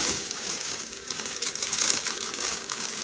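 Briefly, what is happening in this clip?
Clear plastic packaging crinkling as hands work at it to unwrap a plush toy: a steady crackle of many small crackles.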